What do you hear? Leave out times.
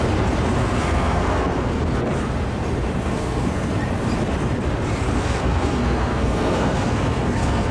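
Norfolk Southern intermodal freight train's cars, double-stack containers and trailers on flatcars, rolling steadily past, with the continuous noise of steel wheels on the rails.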